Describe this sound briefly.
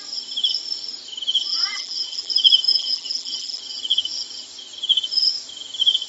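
Night insects chirping faintly.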